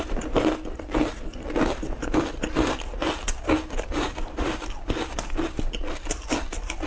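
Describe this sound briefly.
Ice cubes coated in matcha powder being bitten and chewed close to the microphone: a steady run of crunching and crackling bites.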